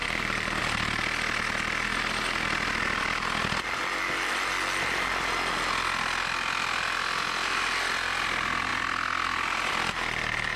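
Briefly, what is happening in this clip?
DeWalt 20-volt cordless reciprocating saw running without a break, its general-purpose 6-inch Diablo blade cutting through steel deck screws flush under a 2x6 board.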